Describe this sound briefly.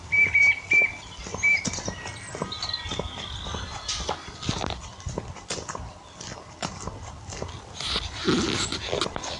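Footsteps crunching along a gravel canal towpath, a series of short irregular steps.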